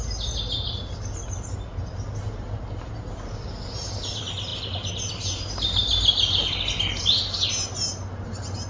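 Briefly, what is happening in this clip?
Birdsong.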